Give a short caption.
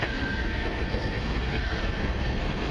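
Freight train cars, tank cars and autoracks, rolling past in a steady rumble, their wheels clacking over the rail joints.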